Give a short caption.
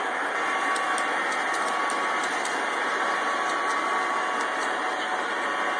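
G scale model trains running on their track: a steady whirring rumble of the electric locomotives and the wheels rolling on the rails, with faint ticks scattered through it.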